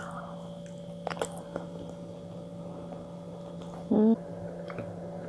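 Mouth sounds of biting into and chewing a soft, dense brownie close to the microphone, with faint wet clicks. About four seconds in comes a short hummed "mm" of enjoyment, the loudest sound.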